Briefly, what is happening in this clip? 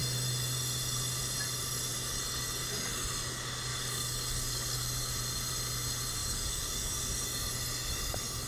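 Pressurised nitrogen hissing steadily through an ice machine's refrigerant line, with a low hum underneath, blowing flush solvent and old black compressor oil out of the open line end.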